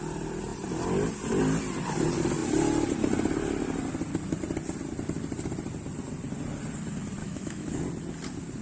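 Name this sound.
motorcycle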